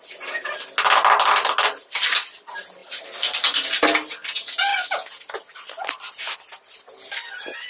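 Steel mason's trowel scraping and rasping on wet cement mortar and tile in quick, uneven strokes, with sharp clicks and taps, and a brief squeak about halfway.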